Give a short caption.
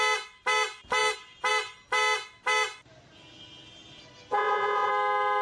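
PIAA dual-tone electric car horns being sounded in a test: a quick string of about eight short toots.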